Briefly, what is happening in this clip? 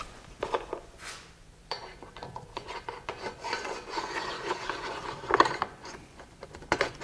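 Handling noise as a flat-panel monitor is fitted onto a 3D-printed monitor mount.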